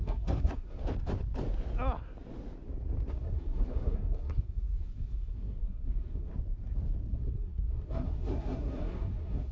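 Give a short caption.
Snowboard riding through powder snow, with heavy wind buffeting the action camera's microphone throughout.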